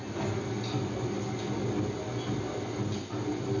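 Heavy military trucks carrying Pinaka rocket launchers, their engines rumbling steadily as they drive past. Heard through a TV speaker.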